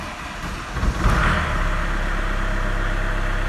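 Opel Vectra B's X20DTH 2.0 four-cylinder turbodiesel being started: the starter cranks it for about a second, it catches about a second in, and it then settles into a steady idle near 1000 rpm.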